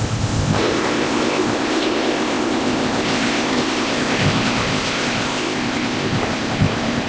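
Stone courtyard fountain splashing: a steady, loud rush of falling water that starts abruptly about half a second in.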